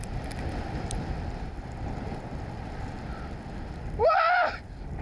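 Steady rushing noise of sliding snow and wind on the GoPro's microphone as a snowboarder is swept down in a small avalanche. About four seconds in, a short high cry rises over it.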